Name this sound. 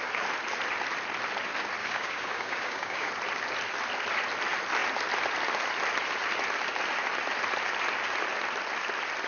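audience applause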